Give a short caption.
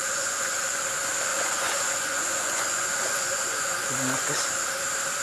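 Steady chorus of insects droning at several fixed pitches without a break.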